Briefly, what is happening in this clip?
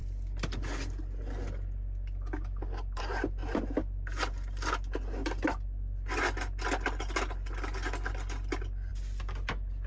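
Food being handled at a wooden kitchen counter: a long stretch of rustling.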